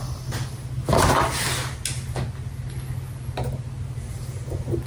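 Scattered light metal clicks and knocks of hand tools being handled at a bench vise, the loudest little cluster about a second in.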